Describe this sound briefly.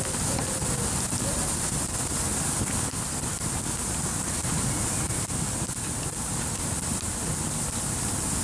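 Dry spruce-log Swedish torch burning, a steady rush of flame with frequent sharp crackles and pops.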